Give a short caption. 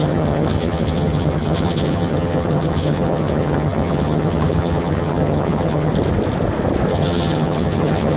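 Bicycle riding along a paved road: a steady rush of wind on the microphone mixed with tyre and road noise.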